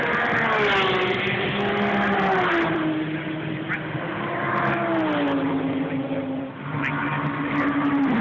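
British GT race car engines at speed on the circuit, the engine note falling in several steps over the seconds.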